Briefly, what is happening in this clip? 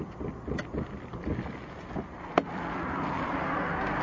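Car cabin noise while driving in traffic.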